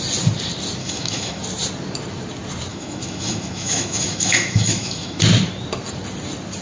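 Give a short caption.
Hands rubbing a dry spice rub into raw rump steak on a bamboo cutting board: faint, soft rubbing and patting of wet meat.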